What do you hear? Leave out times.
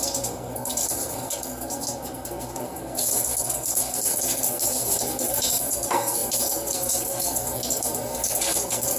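Hand-held shower head spraying water steadily onto a hard piece of furniture and the shower floor, with splashing.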